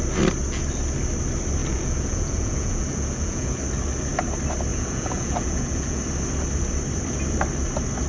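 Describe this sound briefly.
Steady high-pitched insect drone over a low outdoor rumble. A few sharp clicks come from the red plastic Johnson 2200 bilge pump as its housing is pressed and twisted into place by hand.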